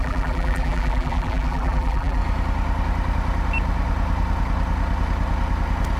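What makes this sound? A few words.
motorcycle engine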